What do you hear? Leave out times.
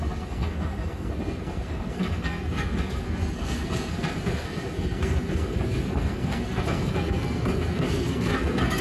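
Narrow-gauge steam tank locomotive hauling coaches, approaching and running close past, growing gradually louder as it nears.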